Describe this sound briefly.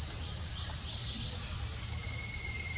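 Steady high-pitched drone of an insect chorus, with a few faint bird chirps scattered through it.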